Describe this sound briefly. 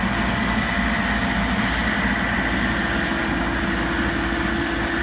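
Heavy diesel farm machinery running steadily.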